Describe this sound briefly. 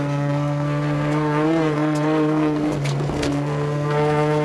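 Rally car's engine heard from inside the cabin, running hard and steady on a gravel stage.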